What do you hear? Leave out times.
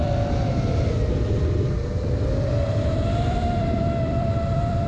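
Motors and propellers of an iFlight Nazgul5 V2 5-inch 6S FPV quadcopter whining in flight, the pitch dropping and rising with the throttle. Heavy wind rumble on the onboard microphone runs under it; the wind was strong enough that the quad struggled to gain speed at about 90% throttle.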